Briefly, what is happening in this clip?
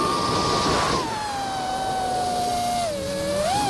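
DJI FPV drone's motors and propellers whining over a rush of air.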